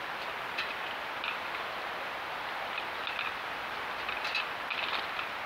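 Small birds at a metal-mesh tube seed feeder: faint, irregular short ticks and taps, a few early on and a quick cluster a little before the end, over a steady hiss.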